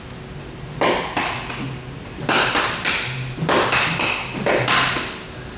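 Nunchaku being swung and caught: a run of about eight sharp taps, several in close pairs, as the sticks strike across the body and slap into the catching hand.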